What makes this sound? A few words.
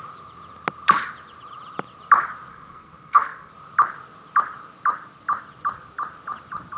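pond ice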